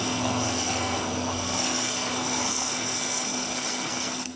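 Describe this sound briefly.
TIG welder at work: a steady hissing rush over a constant low hum.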